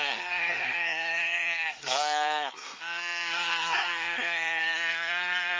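Mouflon bleating loudly at close range: long, drawn-out calls, with a short one in the middle, about three bleats in all.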